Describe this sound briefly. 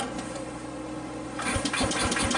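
A few light clicks.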